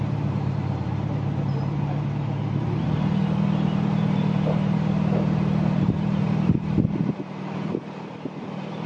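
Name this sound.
boat engine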